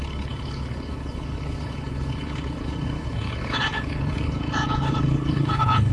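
A motor vehicle's engine running and drawing closer, growing louder and rising a little in pitch over the last few seconds. Its horn gives three short toots about a second apart, starting about three and a half seconds in.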